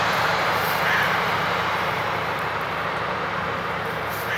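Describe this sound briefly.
New Holland TC56 combine harvester running while it harvests wheat, a steady engine and threshing din that fades gradually as the machine moves away.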